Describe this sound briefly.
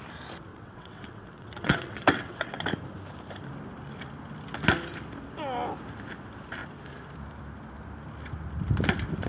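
A 26-inch mountain bike clattering down onto asphalt over and over as barspin attempts fail.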